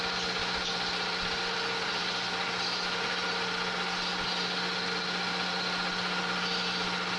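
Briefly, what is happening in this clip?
Super 8 film projector running: a steady motor-and-fan hum with a faint high whine over it.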